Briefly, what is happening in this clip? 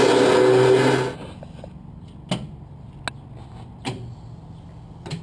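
Handheld angle grinder running against the steel edge of a car trailer's diamond-plate deck, grinding the metal before welding.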